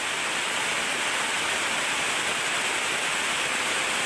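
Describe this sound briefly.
Heavy rain falling steadily on rainforest foliage, a dense, even hiss.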